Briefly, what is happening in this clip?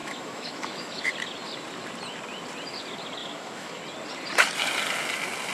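A spinning rod being cast.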